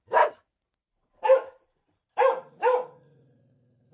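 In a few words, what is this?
animals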